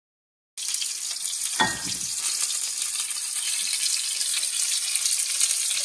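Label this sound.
frying fish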